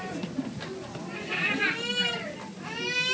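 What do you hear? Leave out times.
Young children's high-pitched voices in a hall: faint chatter.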